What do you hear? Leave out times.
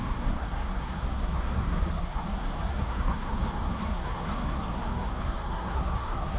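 Tarot Ironman 650 quadcopter hovering overhead, a faint steady buzz of its propellers and motors.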